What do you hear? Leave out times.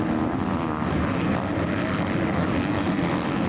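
Loud, continuous engine noise from a field of motocross motorcycles racing, many engines revving together at high throttle.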